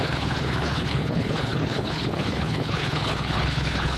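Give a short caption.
Mitsubishi Fuso 220 PS self-loader truck's diesel engine running steadily as the truck drives slowly past, hauling an excavator.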